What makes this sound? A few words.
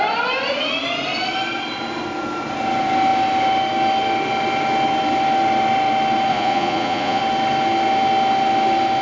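lathe spindle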